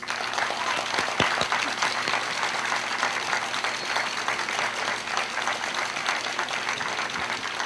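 Crowd applauding: many hands clapping at once, at a steady level.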